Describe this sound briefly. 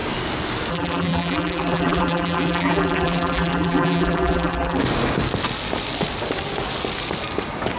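A steady noisy hiss.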